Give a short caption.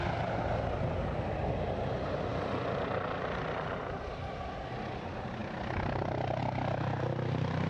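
Boeing-Sikorsky RAH-66 Comanche helicopter flying low past, its twin turbine engines and rotors running steadily.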